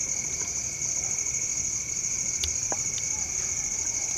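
Crickets chirring steadily in a fast, even high-pitched trill, with a couple of faint clicks about two and a half seconds in.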